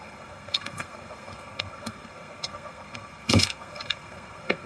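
Light clicks and ticks of a screwdriver and small metal gimbal parts being handled while a bearing is taken out of the drone gimbal's aluminium mounting plate, with one sharp, loud click about three and a half seconds in and a smaller one near the end.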